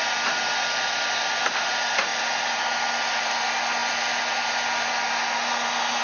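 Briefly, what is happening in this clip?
Electric hair dryer running steadily.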